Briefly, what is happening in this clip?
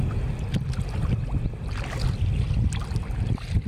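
Wind buffeting the microphone with a heavy, steady low rumble, over repeated splashing and sloshing of feet wading through shallow muddy water.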